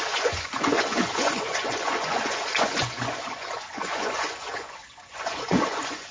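Water splashing and trickling as a person bathes in a lake, in irregular splashes.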